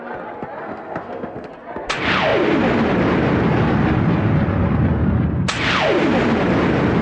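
Two loud sudden booms on a film soundtrack, about three and a half seconds apart. Each carries a falling whoosh and runs on into a long heavy rumble, and the sound cuts off sharply near the end.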